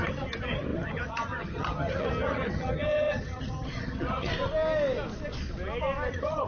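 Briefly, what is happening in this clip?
Baseball players' voices calling out and chattering across the field, in short shouts.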